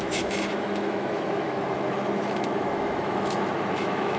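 A diesel train running steadily: an even engine hum with a few faint clicks over it.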